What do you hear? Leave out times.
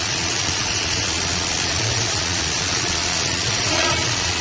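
Masterwood Project 416L CNC machining center running: a loud, steady rushing machine noise.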